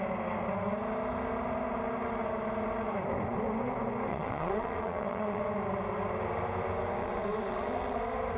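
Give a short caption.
Hexacopter's six electric motors and propellers droning, heard from its onboard camera.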